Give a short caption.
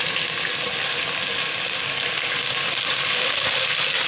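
Sliced onions sizzling as they hit hot coconut oil and ghee in a pot, stirred with a wooden spatula.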